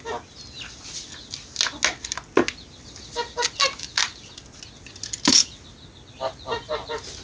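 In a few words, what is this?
poultry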